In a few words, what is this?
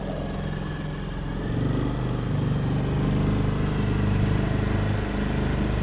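outboard motor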